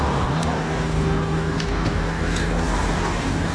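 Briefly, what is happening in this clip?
Riding a fat-tyre bicycle along a road: steady wind and road noise, with scattered sharp rattles and clicks from the bike and its load.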